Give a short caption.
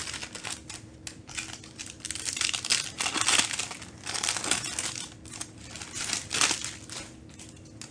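Foil wrappers of Panini Select basketball card packs being torn open and crinkled by hand. The rustling comes in repeated bursts with brief pauses between them.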